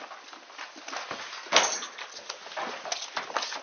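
Paper pages of thick document bundles being leafed through and turned, in short irregular rustles, the loudest a little under two seconds in.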